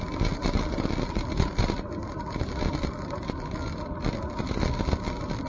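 Rumbling wind noise on the microphone while riding a bicycle, with many small knocks and rattles from the bike over the trail surface.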